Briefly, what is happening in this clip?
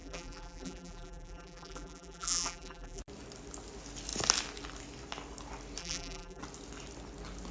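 Close-up eating of a lettuce sandwich: bites and chewing with scattered small crunches.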